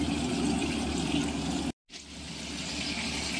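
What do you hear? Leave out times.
Ground spice and onion paste sizzling in hot oil in a kadai as it is fried down. It is a steady sizzle, broken several times by brief silent dropouts.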